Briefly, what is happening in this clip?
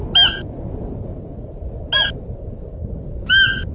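Siberian musk deer calling repeatedly.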